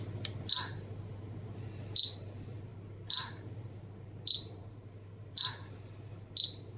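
Polimaster PM1703-GNA dosimeter's piezo buzzer giving six short, high beeps a little over a second apart, after two faint clicks.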